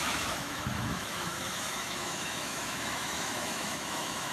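Nissan Patrol 4x4's engine running hard under load as it churns through deep mud, with a thump about a second in.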